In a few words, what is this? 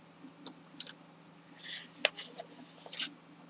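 scissors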